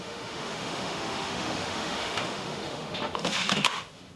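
Steady rush of wind and sea coming in through an open cruise-ship balcony door. About three and a half seconds in come a few clicks and knocks as the door is shut, and the rush cuts off.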